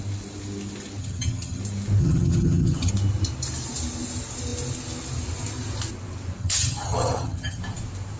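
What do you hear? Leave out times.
Wooden chopsticks and a spatula clinking and scraping against a nonstick wok and a ceramic bowl.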